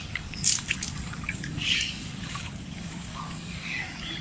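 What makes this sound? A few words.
bird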